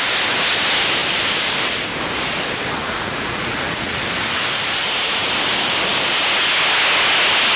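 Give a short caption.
Wind noise on a helmet-mounted camera during a skydive. First comes the low rumble of the jump plane's engine and slipstream at the open door.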